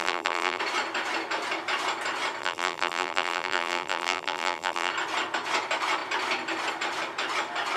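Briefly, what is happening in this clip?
Electric-motor-driven chaff cutter running, its flywheel and cutter blades turning with a steady, even clatter of rapid clicks.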